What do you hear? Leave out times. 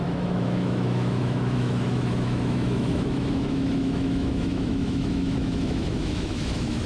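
Bass boat's outboard motor running under way.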